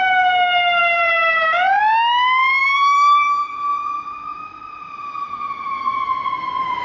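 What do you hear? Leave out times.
Ambulance siren on a slow wail.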